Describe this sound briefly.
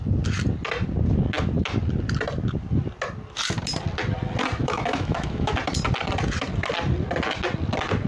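Two Beyblade spinning tops with metal wheels whirring around a plastic stadium, with a steady low rumble and rapid irregular clicking and clacking as they bump the walls and each other.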